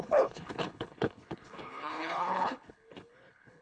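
A cow mooing: one long call of a little over a second about halfway through, its pitch bending upward as it goes. Before it come two short, sharp sounds.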